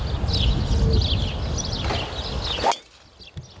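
A driver striking a golf ball off the tee: one sharp, loud crack near the end, over a steady rumble of wind on the microphone that drops away abruptly just after the strike.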